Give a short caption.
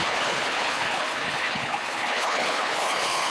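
Steady outdoor background noise of wind and distant traffic, with a few scattered knocks of footsteps on wooden walkway boards and tower stairs.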